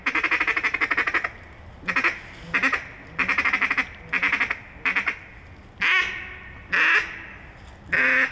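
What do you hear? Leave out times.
A JJ Lares Hybrid duck call blown to imitate a mallard hen: separate quacks and drawn-out, buzzing runs of notes with short gaps between them.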